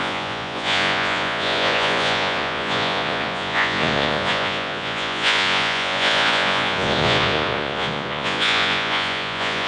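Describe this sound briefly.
Scattered thuds and knocks from play in a youth match, about half a dozen sharp impacts over a steady background din.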